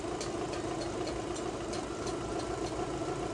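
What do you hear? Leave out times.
Rover 25's 1.6 four-cylinder petrol engine idling steadily, its newly fitted power boost valve set to the point where the sound of it sucking in extra air has stopped.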